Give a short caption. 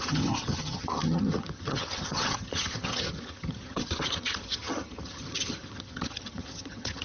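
A sheet of copy paper being folded and creased by hand on a tabletop: faint rustling and scraping, with many short crinkles and ticks as the fingers press and slide along the folds.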